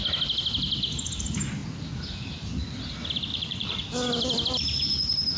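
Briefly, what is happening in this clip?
Outdoor background of wild animal calls.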